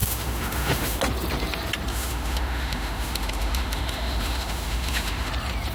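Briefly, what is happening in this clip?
Hampshire Down ram lambs eating pellets from a feed trough.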